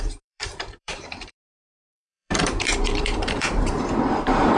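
Plastic parts of a small solar lantern module being pressed and turned together by hand: sharp clicks and scraping of plastic on plastic. There is a silent gap of about a second in the middle.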